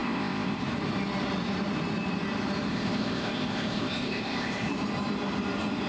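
BNSF intermodal freight train's cars rolling past, steel wheels running on the rails in a steady, unbroken noise.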